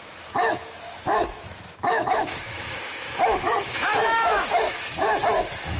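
Tibetan mastiff barking repeatedly, deep barks coming about every half second to a second.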